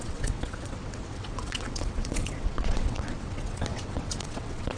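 Wood fire crackling: irregular sharp pops and snaps over a low steady rumble, with a cluster of louder pops about two and a half seconds in.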